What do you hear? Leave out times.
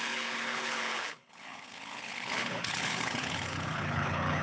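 Mud bog truck engine held at high revs.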